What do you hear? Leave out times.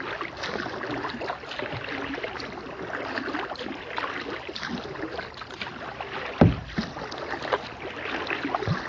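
Kayak paddling.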